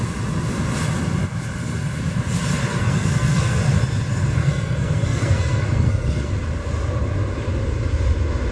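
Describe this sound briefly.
Boeing 737's CFM56 turbofan engines spooling up for the takeoff roll.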